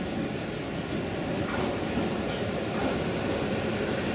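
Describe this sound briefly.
Siemens Vectron electric locomotive and its passenger coaches rolling past close along the platform.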